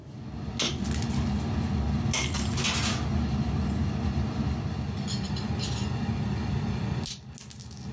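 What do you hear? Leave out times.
Broken light-bulb glass clinking on a concrete floor.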